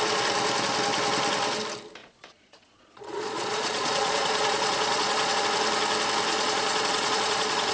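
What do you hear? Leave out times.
Singer 221 Featherweight sewing machine running steadily while stitching through fabric.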